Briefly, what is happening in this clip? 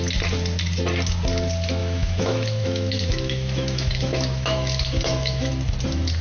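Chopped garlic sizzling and crackling in hot oil in a wok while it is stirred with a spatula.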